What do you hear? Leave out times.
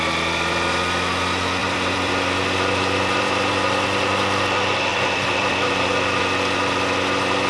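Vehicle engine driving through a road tunnel.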